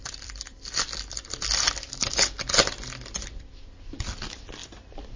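A Panini Prizm basketball card pack's wrapper being torn open and crinkled, with the cards shuffled through by hand: quiet, irregular tearing and rustling, busiest in the first half.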